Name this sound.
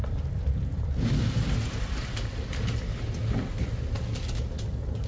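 frying food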